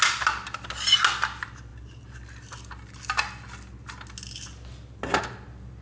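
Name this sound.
sprinkles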